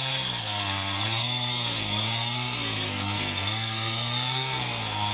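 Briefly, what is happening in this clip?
Large two-stroke chainsaw cutting into a hardwood mahogany trunk, running at high revs with its pitch sagging and recovering again and again as the chain bites and the load changes.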